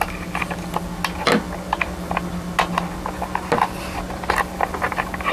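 Hard plastic parts clicking and tapping irregularly as the blue and white housing pieces of a vintage Radio Shack Robotic Banker's arm are handled and fitted together, with a few sharper clicks spread through.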